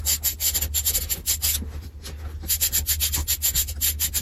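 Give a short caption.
Rapid clicking of a hand tool backing a bolt out of a two-stroke dirt bike's crankcase.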